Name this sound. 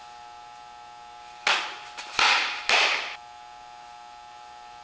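softball pitch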